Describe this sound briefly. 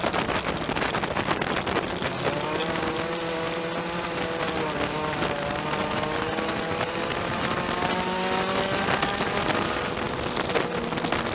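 A Ford Focus sport compact race car's four-cylinder engine, heard from inside the cockpit, running hard at race speed.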